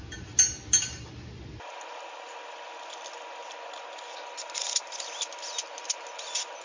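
Light metal clinks and taps of steel head bolts being set into and hand-threaded into the cylinder head of a Briggs & Stratton L-head engine. A little over one and a half seconds in, the sound changes abruptly to a faint steady hum with scattered light ticks.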